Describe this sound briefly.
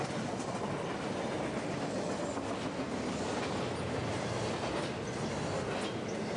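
Double-stack intermodal container train's well cars rolling past close by: a steady, loud rush of steel wheels on rail with frequent clicks as the wheel sets pass.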